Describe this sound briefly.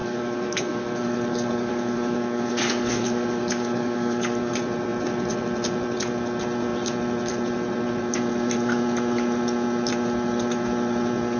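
A steady electrical hum made of several evenly spaced tones runs throughout. Over it come scattered soft clicks and smacks of hand-eating and chewing.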